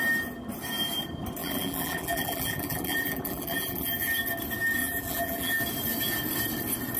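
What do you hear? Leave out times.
Modern low-floor tram rolling slowly past on curved street track, with a steady rumble of running and a thin, steady high-pitched squeal over it.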